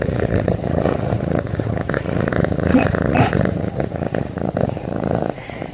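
Domestic cat purring close to the microphone, with scratchy rustles as its fur brushes against the phone.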